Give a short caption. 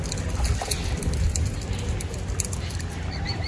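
Outdoor lakeside ambience with a steady low rumble.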